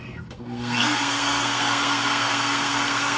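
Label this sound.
CNC router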